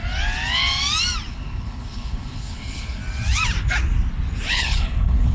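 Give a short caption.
FPV freestyle quadcopter's brushless motors and props whining, the pitch following the throttle.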